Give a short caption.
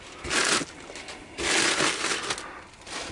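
Plastic packing bags and bubble wrap rustling and crinkling in irregular bursts as they are handled and pulled out of a cardboard box.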